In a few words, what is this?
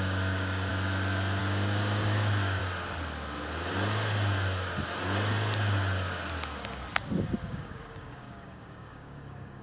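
car engine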